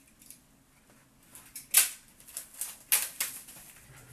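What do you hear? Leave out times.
Trading-card boxes and packs handled on a counter: a few sharp clicks and taps.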